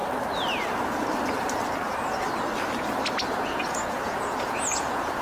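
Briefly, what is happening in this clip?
California quail and sparrows feeding, with scattered short chirps and soft fowl-like clucking calls, a few sharp taps of beaks pecking seed off the wooden table, over a steady background rush.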